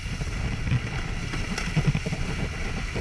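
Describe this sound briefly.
Wind buffeting the microphone in an uneven, gusting rumble while a windsurf board sails along, with a fainter hiss of water rushing past the board.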